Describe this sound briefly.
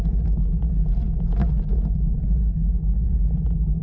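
Steady low rumble picked up by a bicycle-mounted camera as the bike climbs a rough tarmac road, with a few faint ticks.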